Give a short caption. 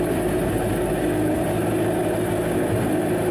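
Wright R-1820 Cyclone nine-cylinder radial aircraft engine running steadily at a constant pitch.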